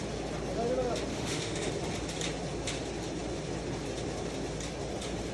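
Wheat cleaning and grading machine (fan and sieve type) running steadily: a constant mechanical hum and rattle from its shaking sieve deck, with wheat grains ticking as they slide down the chutes and spill into the basins.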